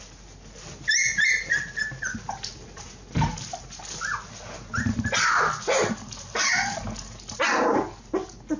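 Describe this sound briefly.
Young bearded collie puppies yipping and whining in short, high-pitched calls that come in bursts with quiet gaps between them.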